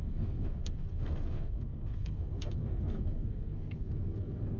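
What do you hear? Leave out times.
Citroën C4 Cactus with its 1.6 flex engine driving at about 60 km/h on a dirt road, heard inside the cabin. Engine and tyre noise make a steady low rumble, with scattered sharp ticks from the rough surface.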